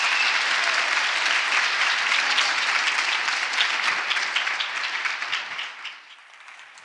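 Audience applause, a dense steady patter of clapping hands, tapering off and dying away about six seconds in.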